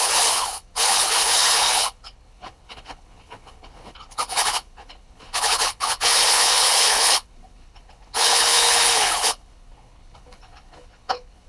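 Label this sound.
hand tool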